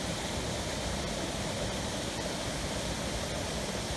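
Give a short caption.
Cascades of the Ouzoud Falls pouring over rock ledges into a pool: a steady, unbroken rush of falling water.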